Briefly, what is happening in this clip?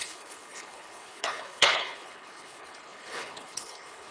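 Blackout fabric rustling and crinkling as the pieces are handled and pinned on a tabletop, with a few light taps and clicks.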